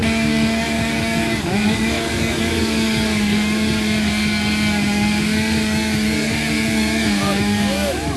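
Two-stroke chainsaw running at full throttle while cutting wood, holding a steady high pitch; it dips briefly about two seconds in, and the throttle comes off near the end, letting the pitch fall.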